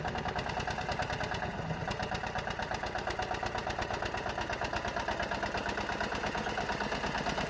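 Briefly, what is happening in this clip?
Two-wheel walking tractor's single-cylinder diesel engine chugging with a fast, even beat as it hauls a loaded trailer through deep mud.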